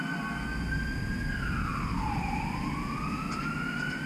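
Emergency vehicle siren wailing, its pitch sliding down once about two seconds in and climbing back up. Underneath is a low rumble of traffic that swells about half a second in.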